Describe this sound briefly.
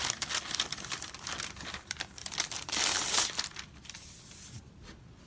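Thin plastic protective bag crinkling and rustling as a laptop is handled and slid out of it.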